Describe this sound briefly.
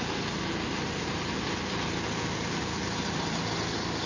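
A water tanker truck's engine running steadily at idle while a hose sprays water.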